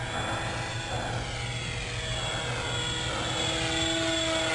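Electric motor and propeller of a small RC Corsair warbird whining in flight: several tones held together, drifting a little in pitch, and growing louder as the plane comes closer.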